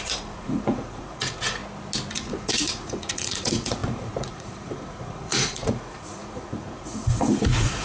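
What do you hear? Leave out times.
Plastic Lego bricks clicking and clacking as they are pressed together and picked up off a wooden tabletop: irregular sharp clicks.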